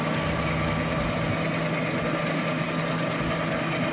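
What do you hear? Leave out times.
Engine of a moving motor vehicle running at a steady cruising speed, with road noise, heard from on board.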